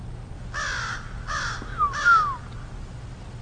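A bird calling three times in quick succession, the last call sliding down in pitch.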